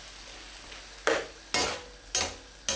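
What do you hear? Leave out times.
Metal spatula scraping and knocking against a wide stainless steel pan as raw chicken pieces are mixed into a spiced masala over a steady sizzle on high heat.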